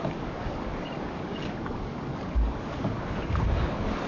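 Wind blowing across the microphone over the wash of choppy sea water around a kayak. A heavier gust hits the microphone about two and a half seconds in, and more buffeting comes near the end.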